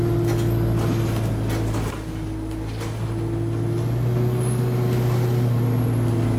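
Alexander Dennis Enviro200 bus's diesel engine running with a steady low hum, heard from inside the passenger saloon, with a few faint rattles and clicks.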